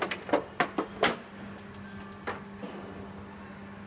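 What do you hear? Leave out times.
Large injection moulding machine running with a steady hum.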